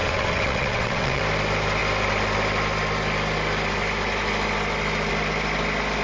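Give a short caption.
Black currant harvester running steadily: a continuous engine hum with a faint high whine from the machinery above it.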